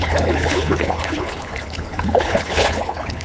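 Kayak paddle strokes in calm lake water: soft gurgles, trickles and drips from the blades, coming in irregular little runs. Under them is a low steady rumble that weakens about halfway through.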